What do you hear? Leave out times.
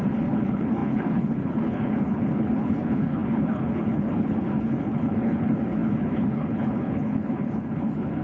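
Steady cabin roar of a Boeing 777-300ER in cruise: rushing air and the twin GE90 engines heard through the fuselage, a deep, even rumble.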